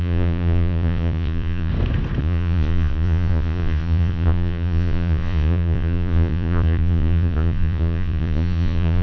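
Wind buffeting the microphone of a camera on a moving bicycle: a steady low rumble, with a few faint clicks.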